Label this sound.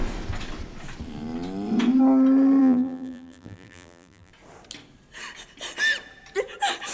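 gunshot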